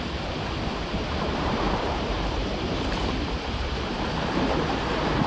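Steady wash of sea water, with wind rumbling on the microphone.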